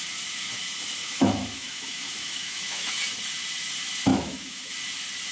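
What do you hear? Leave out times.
Wooden offcuts and slabs knocking and clattering as they are tossed into and stacked in a pickup truck's load bed, about a dozen separate knocks spread irregularly, over a steady high hiss.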